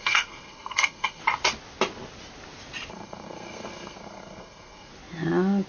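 Metal lid of a round tin can clicking and tapping against the tin about six times as it is handled and put back on; the first click is the loudest.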